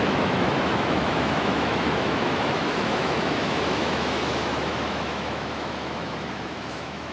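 Ocean surf washing onto a sandy beach, a steady rush that slowly fades over the second half.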